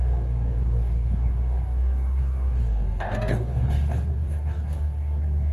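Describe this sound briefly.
Komatsu PC800-7 hydraulic excavator's six-cylinder turbo diesel running under load with a deep, steady rumble while the boom and bucket are worked.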